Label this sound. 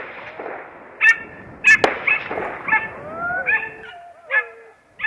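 dog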